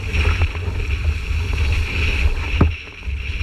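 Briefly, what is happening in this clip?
Wind buffeting the microphone of a boom-mounted action camera, with water rushing and splashing under a windsurf board sailing at speed.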